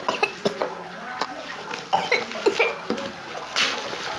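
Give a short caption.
Bubble wrap and plastic wrapping rustling and crackling as it is handled and pulled off a small boxed camcorder, with irregular sharp crackles.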